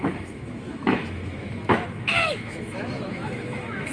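Cadet drill squad on parade: a few sharp, separate stamps about a second apart, and a short shouted drill command a little past the middle.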